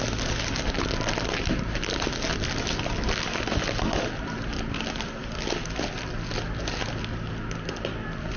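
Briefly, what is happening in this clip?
Thin plastic bag crinkling and crackling in the hands as its tied-off top is picked at and worked open.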